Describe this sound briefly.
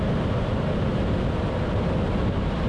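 Motorcycle cruising at a steady speed, its engine holding an even note under heavy wind rush over the microphone.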